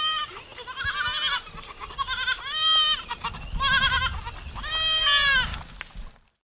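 Goat bleating again and again, about one high-pitched bleat a second, each rising and falling in pitch, until the bleats stop shortly before the end.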